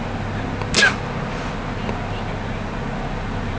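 A single short, sharp sneeze about a second in, over quiet room tone.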